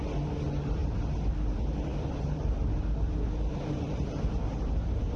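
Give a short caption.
Electric MTR train running past along the platform: a loud, steady running noise of wheels and motors, heaviest in the low end, with a faint steady hum through it.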